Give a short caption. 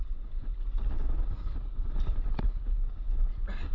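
Wind buffeting the microphone over water sloshing around a stand-up paddleboard at sea.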